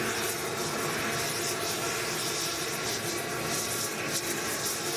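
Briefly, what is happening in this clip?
Large propane torch flame running steadily against a copper locomotive boiler as it is heated for silver soldering.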